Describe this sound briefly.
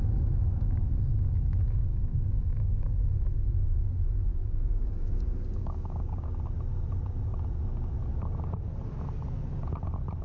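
Road and engine noise inside a car cruising on a highway.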